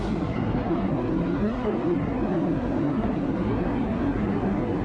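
Steady mechanical rumble with a constant low hum in an underground railway station, with no break or change.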